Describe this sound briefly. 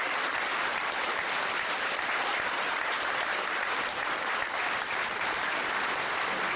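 Audience applauding: many people clapping steadily for the whole stretch.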